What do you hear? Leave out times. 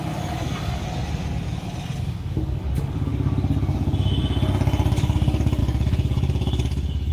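An engine running steadily.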